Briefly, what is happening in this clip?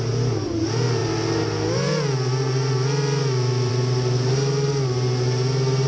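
FPV racing quadcopter's four brushless motors (Cobra 2204 2300KV) spinning 5045 tri-blade props, heard from the quad's own camera.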